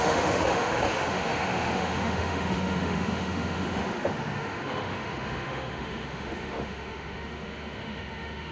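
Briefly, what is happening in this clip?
A Tenryu Hamanako Railway single-car diesel railcar pulling away.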